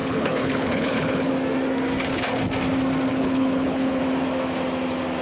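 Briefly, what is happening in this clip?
Skid-steer brush mower at work: the Kubota SSV75's diesel engine and the hydraulically driven two-blade rotary mower run under load, with a steady tone under a constant crackle of brush and grass stems being cut and shredded. The mower is on standard hydraulic flow, about 21 gallons a minute.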